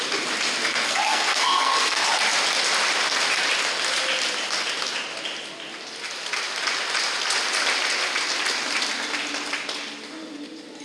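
Audience applauding, swelling up twice and dying away near the end.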